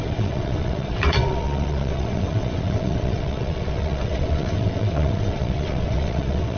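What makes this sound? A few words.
bait injector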